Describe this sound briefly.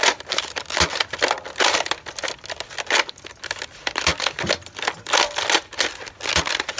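Irregular sharp plastic clicks and clacks from a toy foam-dart blaster being handled: its magazine and moving parts knocking and snapping.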